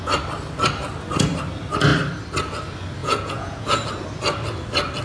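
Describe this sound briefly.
Large tailor's shears cutting along a sheet of sheer fabric laid on a table.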